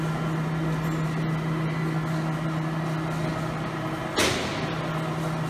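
Wipes-making machine running with a steady low hum. A short, sharp hiss cuts through once, about four seconds in.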